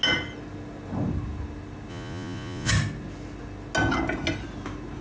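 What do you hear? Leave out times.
A metal spoon scooping yogurt from a glass jar and knocking against the jar and a glass pitcher: irregular clinks and taps.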